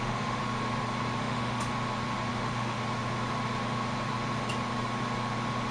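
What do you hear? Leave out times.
Steady hiss of a lampworking bench torch flame with a steady electrical hum underneath, and two faint ticks.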